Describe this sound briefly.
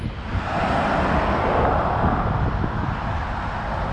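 Road traffic with double-decker buses and cars passing one after another, each engine and tyre noise swelling and fading.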